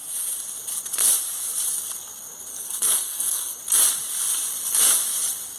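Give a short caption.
A long-handled hoe chopping into grass, weeds and soil.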